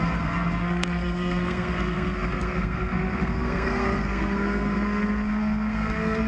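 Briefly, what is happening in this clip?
Four-cylinder UCAR race car engine at racing speed, heard from inside the car: its pitch climbs slowly along the straights and falls back each time the driver lifts for a turn, several times over.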